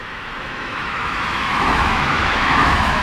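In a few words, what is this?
motorcycle engine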